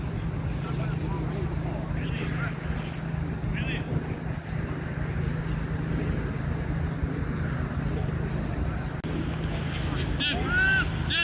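Outdoor field ambience: a low steady rumble with faint distant voices, and two short shouted calls near the end.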